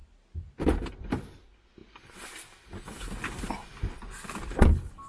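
Someone settling into a car's driver seat: rustling and handling noise as the seatbelt is pulled across, with several dull thumps and one heavy thud about four and a half seconds in.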